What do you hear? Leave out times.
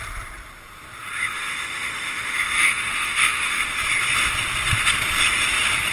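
Rush of wind on the microphone with the hiss of skis carving over groomed snow during a fast downhill run.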